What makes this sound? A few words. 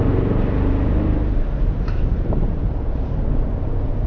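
car engine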